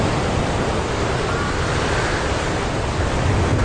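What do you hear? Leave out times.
Wind buffeting the microphone.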